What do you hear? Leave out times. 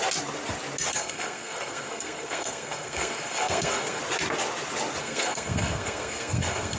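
Metal forks clicking against a ceramic plate as banana cue is picked up and eaten, a handful of sharp clicks spread out, some in quick pairs.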